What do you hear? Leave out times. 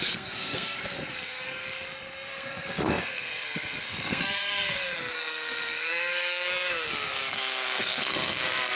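Radio-controlled model biplane's motor and propeller whining, the pitch rising and falling with the throttle.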